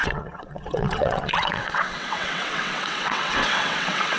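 Creek water splashing and bubbling around a waterproof action camera at the surface. The sound goes muffled for about a second as the camera dips under, then a burst of splashes as it comes up, followed by water lapping at the housing with a few drips.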